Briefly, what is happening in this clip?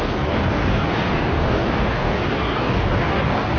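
Ocean surf breaking and washing around rocks, mixed with wind: a steady rush of noise.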